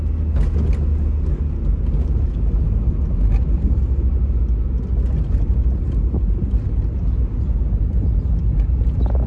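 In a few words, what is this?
car engine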